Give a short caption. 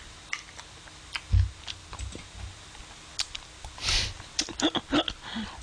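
Close-up eating sounds: scattered soft mouth clicks and smacks from eating ice cream.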